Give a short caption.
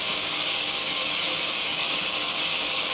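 Band sawmill running and sawing through a freshly felled, wet teak log: a loud, steady, mostly high-pitched rushing saw noise.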